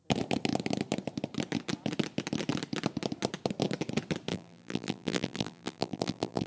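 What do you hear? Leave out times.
A fireworks barrage.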